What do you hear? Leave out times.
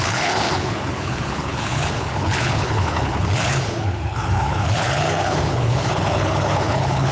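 Lifted Chevrolet Suburban mud truck's engine running hard at high revs as it churns through deep mud.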